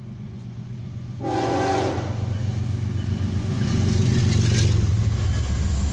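Diesel locomotives of a Union Pacific freight train running past, their engine rumble growing louder as they come closer. One short multi-tone horn blast sounds about one and a half seconds in.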